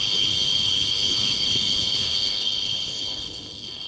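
Gas-leak alarm's piezo buzzer giving a steady high-pitched tone that fades out near the end.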